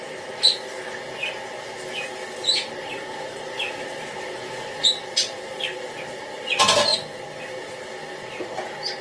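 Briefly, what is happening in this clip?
Dishes being washed by hand at a kitchen sink, over a steady hum.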